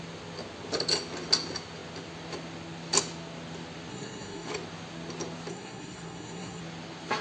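Sharp metallic clinks and taps of an open-end spanner working bolts on a seed drill's steel frame, coming irregularly: a cluster about half a second in, another about two and a half seconds in, fainter ones later. A steady low hum runs underneath.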